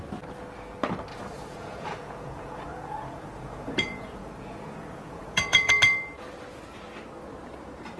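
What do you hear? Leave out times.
Kitchen prep clatter: scattered knocks and clinks of a glass mixing bowl, utensils and ceramic dishes on a wooden table.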